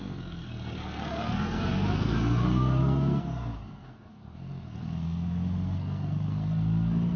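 1943 Willys MB Jeep's Go Devil four-cylinder side-valve engine pulling under acceleration, its note rising for a couple of seconds. About three and a half seconds in it drops away briefly, then it settles into a steady run.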